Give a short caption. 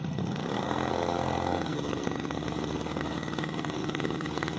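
A 33cc backpack brushcutter engine being pull-started.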